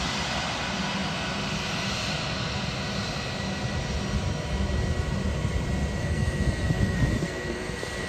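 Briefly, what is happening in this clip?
Airbus A320 jet engines running at taxi power: a steady whine over a low rumble.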